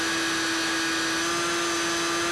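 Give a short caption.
Bixler 3 foam RC plane's brushless electric motor and propeller running under throttle in flight, a steady high whine. Its pitch steps slightly down and back up a few times as the throttle changes.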